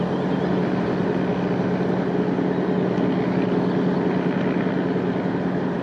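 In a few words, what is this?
ferry engine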